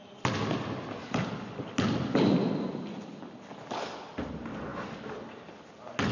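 A basketball bouncing on a sports-hall floor: about six irregularly spaced thuds, each followed by an echo in the hall.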